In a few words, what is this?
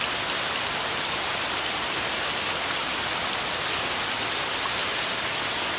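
rain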